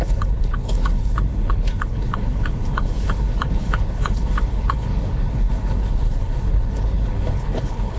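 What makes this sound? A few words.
car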